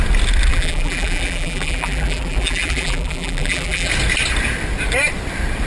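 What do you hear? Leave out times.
Footsteps and gear rustling from a player on the move, with a steady wind rumble on a head-mounted camera microphone.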